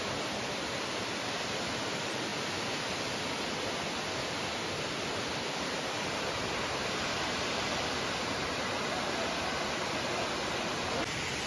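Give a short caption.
Waterfall cascading down a tall, tiered rock face.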